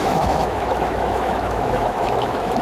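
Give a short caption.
Valley stream water flowing steadily, an even rushing that does not change.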